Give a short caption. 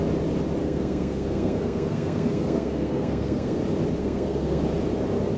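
The four Wright R-1820 Cyclone radial engines of a Boeing B-17G running, heard from inside the fuselage as a loud, steady drone.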